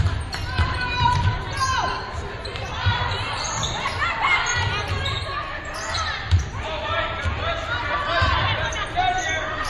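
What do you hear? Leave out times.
A basketball being dribbled on a hardwood gym floor, with echoing voices of players, coaches and spectators.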